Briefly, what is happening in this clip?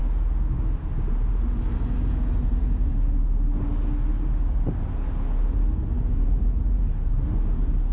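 An NYC Ferry boat underway: a steady low rumble of its engines and the water, with a faint hum over it.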